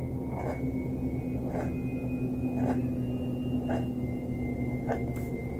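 Flexible 'wet noodle' fountain pen nib scratching on paper as it draws a row of loops, a short scratch about once a second, over a steady low hum.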